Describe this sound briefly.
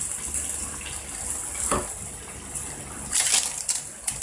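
Chicken, onion and green beans sizzling in a frying pan as a wooden spatula stirs them.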